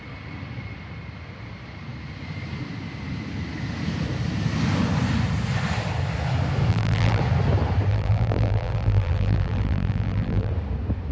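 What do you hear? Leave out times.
Twin-engine jet airliner's engines running as it passes along the runway.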